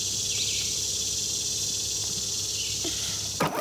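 Steady outdoor woodland ambience: a high, even hiss of summer insects over a low hum. A sudden louder noise breaks in just before the end.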